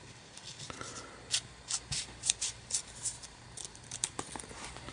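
Small scissors snipping through a disposable camera's sticker label, a quick run of short, faint cuts starting about one and a half seconds in.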